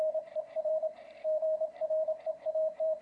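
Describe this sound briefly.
A Morse code (CW) signal received on an Icom IC-703 ham transceiver and played through a loudspeaker: a single mid-pitched tone keyed on and off in quick dots and dashes over receiver hiss.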